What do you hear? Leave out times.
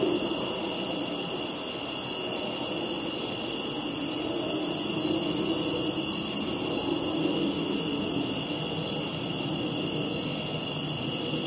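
Crickets chirping in a steady night chorus, a continuous high pulsing trill. Beneath it runs a soft low rushing noise that swells and fades now and then.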